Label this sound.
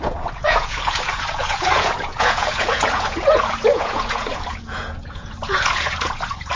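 water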